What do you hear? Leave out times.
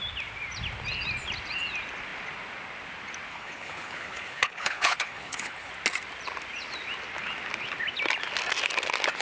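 Outdoor ambience: a steady rush with many small birds chirping high and busily, and scattered sharp clicks and crackles of handling.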